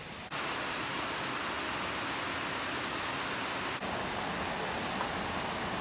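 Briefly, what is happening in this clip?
Heavy rain pouring down steadily on trees and foliage, a dense even hiss.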